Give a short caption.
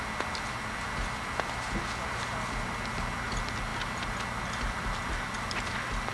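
A saddled horse walking while being led on a lead rope, its hooves giving a few soft, irregular steps over a steady background hiss.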